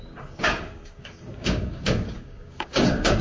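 Metal cattle headgate and chute clanking and rattling as a Highland cow shifts her head in it: four or five hard knocks, the last one longer.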